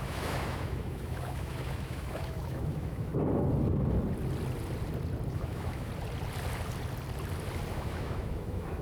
龍門村, Huxi Township - At the beach
At the beach, Sound of the waves
Zoom H2n MS +XY
21 October, 10:28